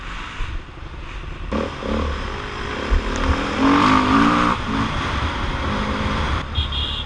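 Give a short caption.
Dirt bike engine heard up close from the rider's helmet, revving up and down repeatedly as the bike is ridden hard over a dirt track, with scattered knocks from the bumps.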